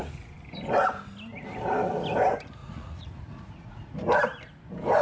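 A dog barking repeatedly, about six short barks with a gap near the middle.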